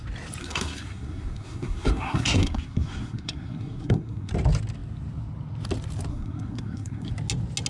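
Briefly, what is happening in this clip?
Clicks and knocks of a largemouth bass being unhooked from a chatterbait on a boat deck, with the lure and rods rattling.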